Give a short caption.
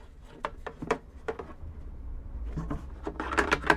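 Hands working a red plastic one-gallon gas can and its screw cap with fuel tubing and a filter.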